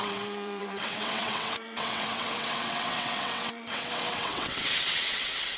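A small electric motor whirring steadily, cut by two brief breaks about one and a half and three and a half seconds in, then stopping abruptly near the end.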